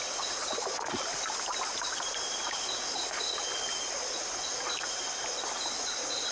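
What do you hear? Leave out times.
Tropical forest ambience.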